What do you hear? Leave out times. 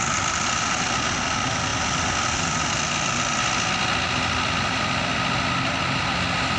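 Tractor-driven wheat thresher running steadily: the tractor engine and the threshing drum, with a steady high whine over the machine noise.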